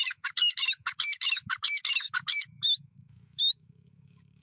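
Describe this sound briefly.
Grey francolin calling.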